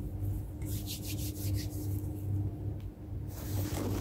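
Plastic bag crinkling and rustling as it is handled: a short spell about a second in, then louder crackling with small clicks near the end, over a steady low hum.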